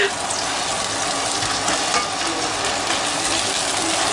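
Chopped onions sizzling in oil in a frying pan, stirred with a plastic spatula that makes a few light scrapes against the pan.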